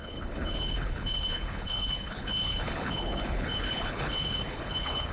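A truck's reversing alarm beeping in a single high tone, about ten short, evenly spaced beeps at roughly one and a half a second, over a low rumble.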